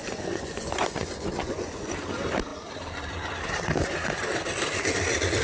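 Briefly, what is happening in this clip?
Model railway steam locomotive running on its track.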